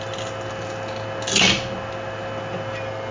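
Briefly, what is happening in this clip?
Steady hum of a Flashforge 3D printer, with faint scrapes and clicks of a metal spatula working under a printed part on the build plate.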